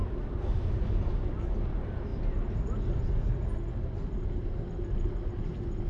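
Wind noise on the microphone of a bike-mounted GoPro during a street ride, deep and gusting, with the bicycle rolling over pavement. The voices of people on the street can be heard.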